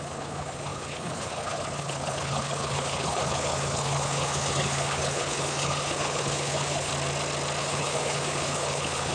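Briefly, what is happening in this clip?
The 1965 Morris Minor 1000's 1098cc four-cylinder engine idling steadily.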